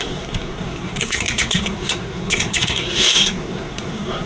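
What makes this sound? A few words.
computer keyboard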